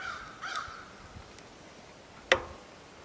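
A crow cawing three times in quick succession, then a single sharp click about two seconds in, the loudest sound here.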